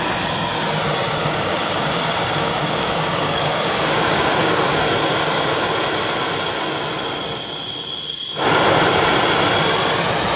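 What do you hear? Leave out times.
Homemade gas brazing torch burning with a steady rushing hiss of flame.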